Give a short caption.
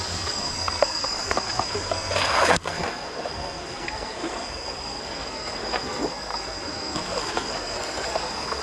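Water of a small stream flowing steadily.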